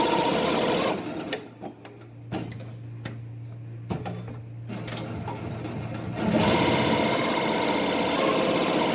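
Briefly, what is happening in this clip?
ZSK multi-needle embroidery machine stitching at speed with a steady whir.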